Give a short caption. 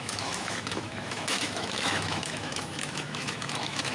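Plastic snack packet crinkling as it is handled and opened, with a few sharp crackles standing out from quieter rustling.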